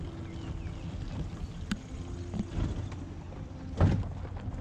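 Safari jeep driving slowly on a dirt forest track, its engine and body giving a steady low rumble. There are two sharp knocks, the louder about four seconds in.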